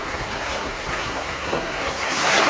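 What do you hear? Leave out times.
Sea waves breaking and washing onto the shore.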